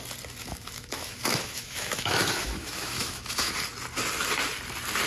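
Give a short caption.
Packaging crinkling and tearing as an item is unwrapped by hand, with a few sharper snaps.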